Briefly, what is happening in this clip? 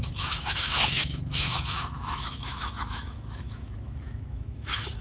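A monkey scuffling and scraping on the rock right by the microphone.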